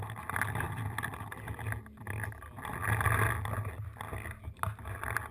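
Uneven rumbling noise of wind and handling on a body-worn camera's microphone as the wearer moves, with a few sharp clicks in the second half.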